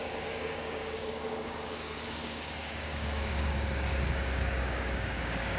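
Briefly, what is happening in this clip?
A steady engine hum runs under wind on the microphone.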